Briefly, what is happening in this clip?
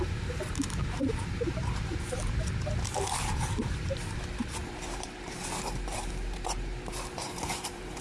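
Corrugated cardboard being handled: fingers pressing, bending and rubbing the slit cardboard strips, giving soft scratchy rustles and scattered small clicks.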